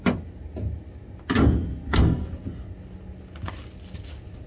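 A car's hood being shut: a light click, then two loud slams about two-thirds of a second apart as the hood comes down and latches.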